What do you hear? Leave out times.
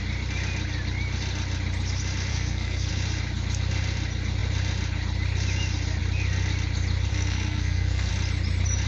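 Narrowboat's inboard engine running steadily while cruising, a constant low beat with no change in speed.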